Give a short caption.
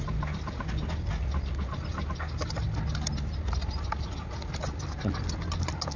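Small irregular metallic clicks and taps of a bolt, washer and nut being fitted by hand to a solar panel's aluminium frame and steel mounting bracket.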